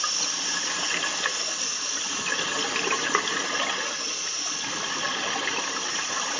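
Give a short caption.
Underwater breathing of a helmeted commercial diver.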